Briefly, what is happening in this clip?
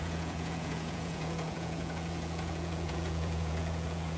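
Kubota DC-105X crawler combine harvester running steadily while harvesting rice: a continuous low engine hum with machinery noise over it.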